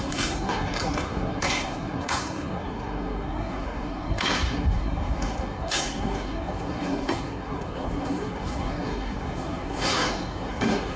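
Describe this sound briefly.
Irregular clicks and knocks of plastic panels and parts being handled while a Ricoh MP C306 copier's toner hopper housing is taken apart, over a steady low hum.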